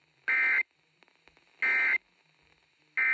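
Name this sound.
EAS tones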